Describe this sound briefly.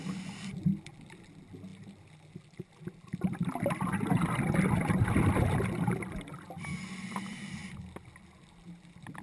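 Scuba regulator breathing heard underwater.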